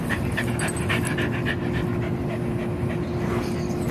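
Corgi panting after running, quick short breaths about four a second, strongest in the first couple of seconds. A steady low hum runs underneath.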